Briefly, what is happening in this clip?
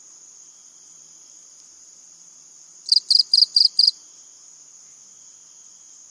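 Cricket chirping close up.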